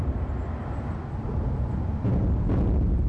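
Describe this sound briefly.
Car traffic crossing a busy road bridge, heard from underneath the deck: a deep rumbling drone. It eases off.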